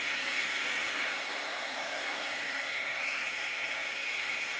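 Handheld electric heat gun running steadily: a continuous rush of fan and hot air, with a faint low hum under it that drops out near the end.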